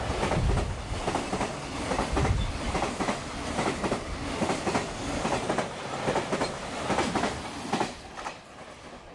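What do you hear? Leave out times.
A JR Freight EF210 electric locomotive and its freight train passing through a station at high speed.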